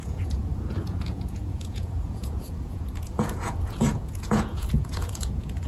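Silicone spatula spreading and smoothing thick cream cheese filling in a springform pan: soft, irregular scraping and smearing, with three sharper taps past the middle.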